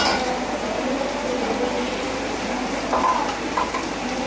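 A steel serving spoon scoops mutton biryani from a large metal pan onto a plate. It scrapes through the rice and clicks against the plate and pan a few times, about a second in, around three seconds in and near the end, over a steady hiss.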